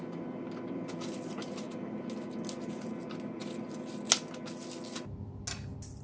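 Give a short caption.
Kitchen knife cutting mustard green leaves from their crisp stems on a wooden chopping board: light handling noise and a few sharp clicks.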